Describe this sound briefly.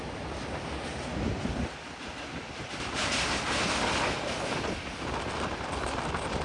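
Double-decker express train running across a steel truss rail bridge, heard from an open coach door.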